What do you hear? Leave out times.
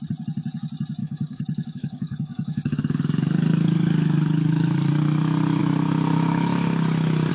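Off-road motorcycle engine running with a fast low putter.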